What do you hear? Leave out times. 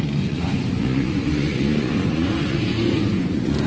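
Several motocross bikes racing, their engines revving, rising and falling in pitch as they overlap.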